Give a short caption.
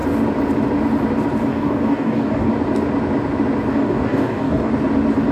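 Mercedes-Benz Citaro city bus's OM 457 hLA six-cylinder diesel engine idling steadily while the bus stands still.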